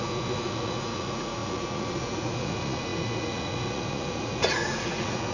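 Steady hum of cafe equipment, with a sharp knock about four and a half seconds in, as of a milk carton set down on the counter.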